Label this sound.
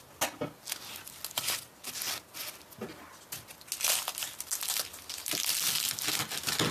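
pastry crust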